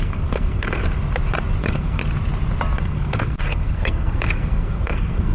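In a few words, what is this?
clicking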